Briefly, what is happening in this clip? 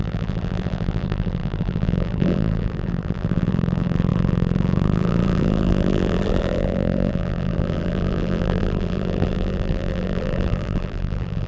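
KTM Duke 200 motorcycle running at road speed under a constant low rumble of wind and road.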